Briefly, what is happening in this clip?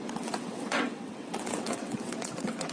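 Plastic packaging crinkling and rustling as a bag of dog biscuits and a small plastic box are handled, with scattered sharp clicks and taps.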